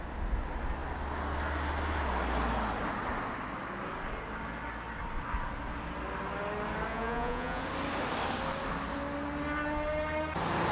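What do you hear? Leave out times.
Car engines accelerating away.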